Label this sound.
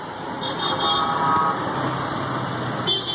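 street traffic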